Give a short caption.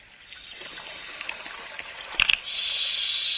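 Scuba diver breathing through a regulator underwater.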